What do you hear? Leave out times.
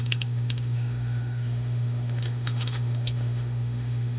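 Eggs being cracked into a stainless steel bowl: scattered light clicks and ticks of shell against the bowl over a steady low hum.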